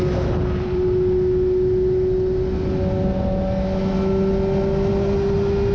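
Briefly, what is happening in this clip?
BMW S1000RR inline-four engine running at steady highway speed, with wind and road noise.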